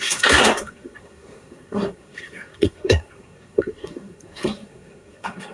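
A short breathy vocal sound near the start, then a few faint knocks and clicks of things being handled on a desk, over a low steady hum.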